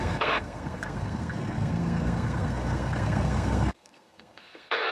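Vehicle engine idling steadily, then cut off abruptly about four seconds in. A brief sharp call comes just after the start and another near the end.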